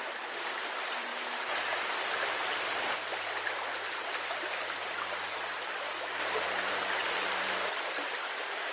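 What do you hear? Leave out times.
Small brook running over rocks: a steady wash of flowing water.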